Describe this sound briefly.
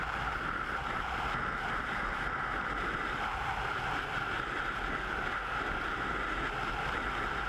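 Loud, steady rush of freefall air blasting over a skydiving camera's microphone, with deep buffeting rumble and a steady whistling tone running through it.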